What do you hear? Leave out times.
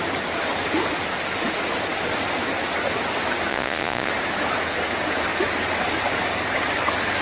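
Shallow rocky river running over stones and riffles: a steady rushing of water.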